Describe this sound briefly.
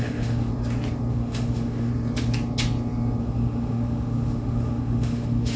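Indoor room tone: a steady low electrical hum, with faint scattered clicks and light rustles.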